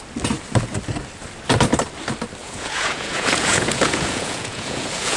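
Camping gear being handled: scattered knocks and a cluster of loud thumps about one and a half seconds in, then rustling.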